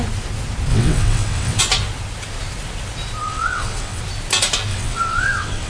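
Eating at the table with bare hands from brass plates: soft mealtime noises over a steady low hum, broken by two sharp clicks, one about two seconds in and one later on. Two short chirps that rise and then fall sound between the clicks.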